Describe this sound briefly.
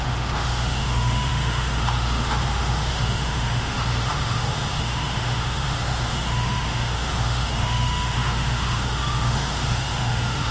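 Electric hair clippers running steadily as they cut through thick, grown-out hair.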